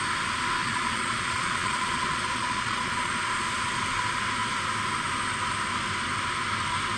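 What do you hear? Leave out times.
Steady turbine whine and hiss of the parked Antonov An-124-100's auxiliary power unit running before engine start, with a constant high tone over a dense rushing noise.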